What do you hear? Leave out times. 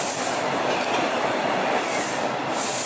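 TTC T-1 subway train running past on open track, its wheels rumbling and clattering over the rails and switches, with repeated short, high-pitched wheel squeals.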